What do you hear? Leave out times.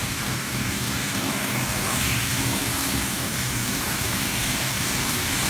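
CNC plasma cutter's torch cutting steel plate: a steady loud hiss of the plasma arc and its air jet.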